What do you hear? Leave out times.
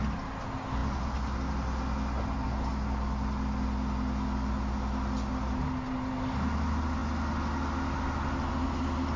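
Heavy truck's diesel engine pulling steadily, heard from inside the cab over wind and road noise, with an 18-speed Road Ranger manual gearbox.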